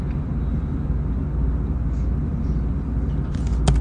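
Steady low background hum, with a quick run of computer keyboard key clicks near the end.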